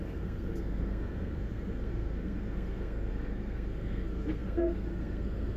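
A car's engine idling, a steady low rumble heard from inside the cabin, with two short beeps, one near the start and one about five seconds later.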